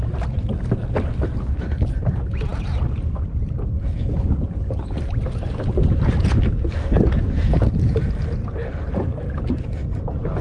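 Boat's engine running low and steady, with wind on the microphone and irregular clicks and knocks from the rod and reel being handled while fighting a hooked fish.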